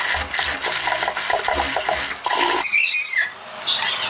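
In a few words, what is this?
sewing machine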